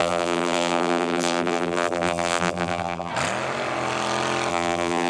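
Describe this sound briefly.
Mega truck with a Cadillac Escalade body on oversized tires, its engine working hard as it drives over dirt mounds. The pitch holds steady, sags and climbs again.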